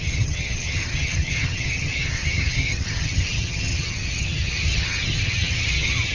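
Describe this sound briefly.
Steady outdoor chorus of insects and birds chirping, over a low rumble.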